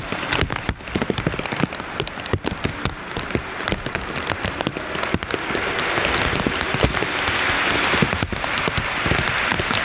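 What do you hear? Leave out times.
Steady rain falling, with many sharp, close drop hits pattering on the plastic bag that covers the microphone.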